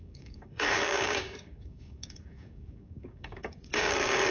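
Yellow plastic Perfection game pieces being handled and set down on carpet, with a few faint clicks of plastic. Two half-second rustling swishes, each starting and ending with a sharp click, come about a second in and again near the end.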